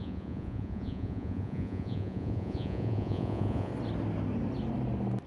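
City street traffic: a motor vehicle's engine rumble builds up and grows loud, then cuts off suddenly near the end. A short high chirp repeats about seven times over it.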